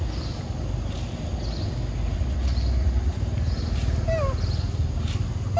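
Two short squeaky animal calls near the end, each falling in pitch, about a second and a half apart, over a steady low rumble and faint regular high chirps.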